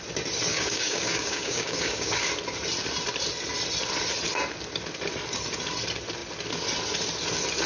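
A spatula stirring and scraping milk that has thickened almost to khoa in a steel pot, with the milk bubbling and sizzling on the flame. There is one sharper knock of the spatula about four and a half seconds in.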